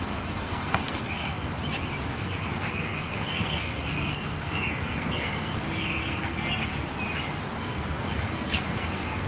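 Outdoor ambience: a steady low rumble with birds chirping, the chirping thickest between about two and a half and six and a half seconds in.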